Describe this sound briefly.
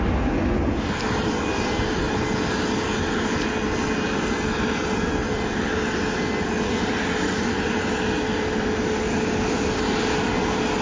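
An Airbus A320neo-family jet's engines at climb power as it passes overhead and recedes, loud, with its whine and hum sliding steadily down in pitch.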